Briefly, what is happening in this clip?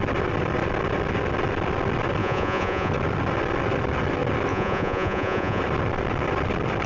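Zip line trolley running along its cable: a steady whirring with a faint hum that slowly drifts in pitch, under heavy rushing wind noise.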